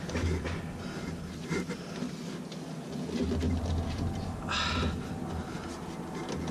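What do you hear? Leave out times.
Handling noise from a deflated rubber air-spring bag being folded and pushed up through a steel coil spring: rustling and scraping of the bag against the coil.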